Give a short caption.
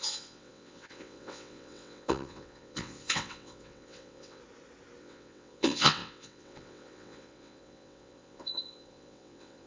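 Stainless steel Instant Pot inner pot and metal spoon being handled, with several sharp metallic knocks and clinks.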